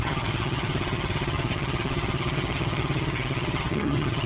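An engine running steadily at a constant speed, with a fast, even pulsing beat.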